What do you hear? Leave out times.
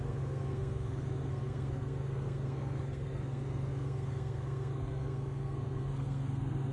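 Small helicopter in flight, heard from inside the cabin: a loud, steady drone of engine and rotor, with a deep hum and a few fainter higher tones over it.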